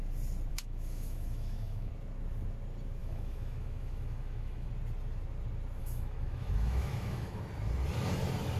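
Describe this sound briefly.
MAN TGX 26.560 truck's 12.4-litre inline-six diesel idling steadily.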